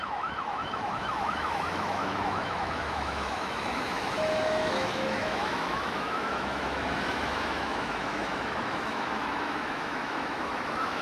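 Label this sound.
siren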